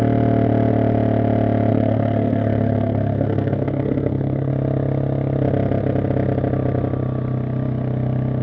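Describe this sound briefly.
Husqvarna 701 supermoto's single-cylinder engine running at road speed through an Arrow exhaust with the catalyst removed and the dB killer fitted. The engine note holds mostly steady.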